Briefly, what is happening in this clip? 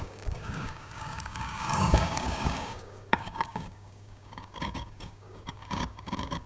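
Hand carving tool cutting and paring into a wooden relief: irregular scrapes and small clicks as the blade slices through the wood.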